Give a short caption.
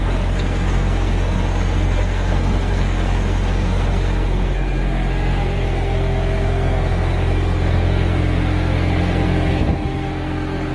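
Mahindra 575 tractor's diesel engine running steadily, driving a PTO generator that powers a 15 hp water-pump motor; the engine runs smooth and unstrained.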